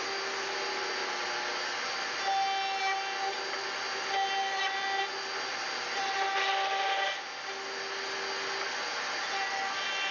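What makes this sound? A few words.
router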